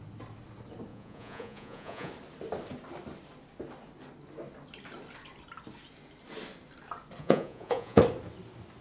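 Breakfast-table clatter: crockery and cutlery knocks and clinks, light rustling and milk being poured. A few sharp knocks come late on, the last one the loudest.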